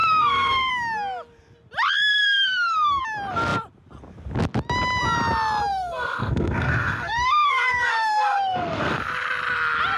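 Two women screaming on a slingshot ride, about four long screams that each fall in pitch, with short breaks between them. A few sharp clicks come midway.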